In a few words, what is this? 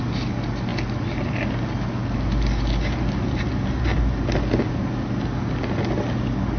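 frog digging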